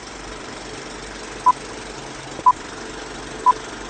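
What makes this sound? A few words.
film projector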